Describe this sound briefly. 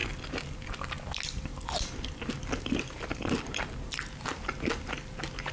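A person chewing and crunching fried food close to the microphone: french fries.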